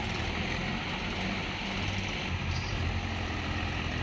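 Diesel tractor engines running under load as a chain tow pulls a Swaraj 735 FE tractor stuck in river water. The low engine note grows stronger about halfway through.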